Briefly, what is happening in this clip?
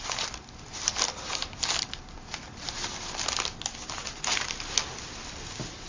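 Irregular crinkling and rustling, in many short uneven bursts, of something being handled and rummaged through by hand.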